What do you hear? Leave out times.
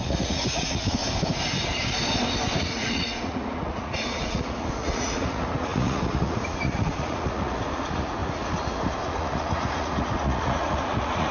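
GWR InterCity 125 (HST) with MTU-engined Class 43 power cars running past.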